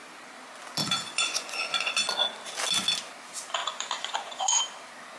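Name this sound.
tongs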